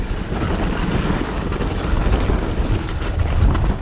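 Mountain bike riding fast down a dirt singletrack strewn with fallen leaves: a steady rumble of tyres on the ground with the bike rattling over the bumps.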